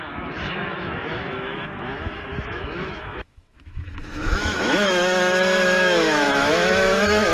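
Dirt bike engines at a desert race start, a steady mass sound that cuts off about three and a half seconds in. Then, after a brief dip, a two-stroke KTM supermini's engine is heard close from the rider's helmet camera, revving up and down as it rides the trail.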